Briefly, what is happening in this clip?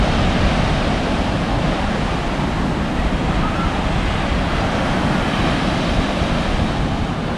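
Ocean surf washing onto a beach, a steady rush of waves, with wind buffeting the microphone.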